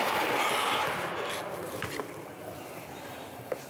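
Ice-skate blades scraping across the rink ice. The scrape is strongest in the first second and fades over the next couple of seconds, followed by a few faint clicks.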